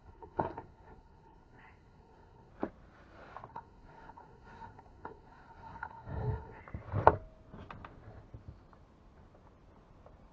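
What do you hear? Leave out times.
Scattered clicks, knocks and rattles of a chainsaw's housing and parts being handled and taken apart by hand.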